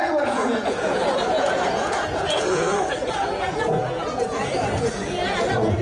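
Several voices talking at once, a jumble of overlapping chatter.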